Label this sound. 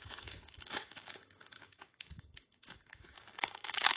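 foil wrapper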